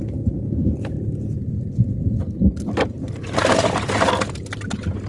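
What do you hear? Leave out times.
Clattering and scraping of fishing gear being handled in a small boat.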